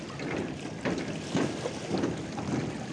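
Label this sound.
lake waves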